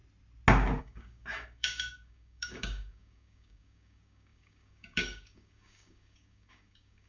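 Cutlery and dishes clattering and clinking: a run of knocks and clinks, the loudest about a second in and several more over the next two seconds, then one last clink about five seconds in, some of them ringing briefly.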